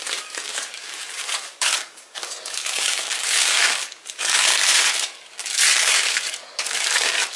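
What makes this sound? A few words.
knife cutting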